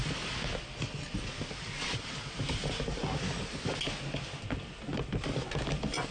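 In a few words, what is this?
clicks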